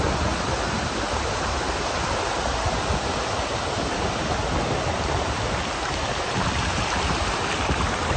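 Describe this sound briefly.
Atlantic surf: small waves breaking and washing up a sandy shore in a steady, even hiss.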